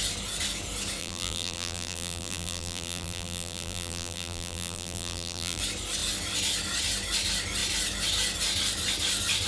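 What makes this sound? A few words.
knife sharpening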